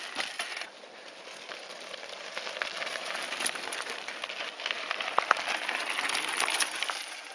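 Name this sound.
footsteps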